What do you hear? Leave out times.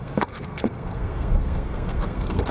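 Kitchen knife sawing through the crisp toasted crust of a hot sandwich.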